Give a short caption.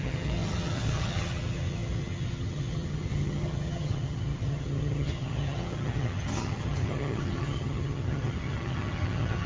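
Street traffic: a steady low rumble of motor vehicle engines.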